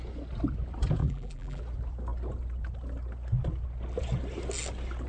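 Small fishing boat rocking at anchor on a choppy sea: a steady low rumble of wind and water against the hull, with a few knocks about half a second in and a short splash near the end.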